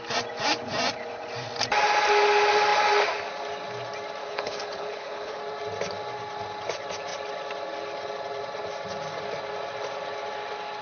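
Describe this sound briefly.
A machine running with a steady hum and hiss.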